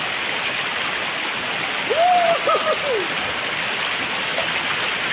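Forest stream water rushing with a steady hiss; about halfway a brief high call of a few quick rising and falling notes sounds over it.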